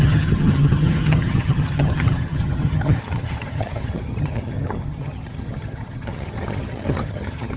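Riding a mountain bike on a dirt trail: wind buffeting the microphone in a loud low rumble that drops away about three seconds in, leaving tyre noise and scattered small clicks and rattles from the bike.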